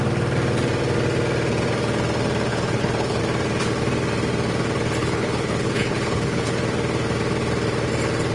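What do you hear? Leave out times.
Metal-turning lathe's motor running steadily.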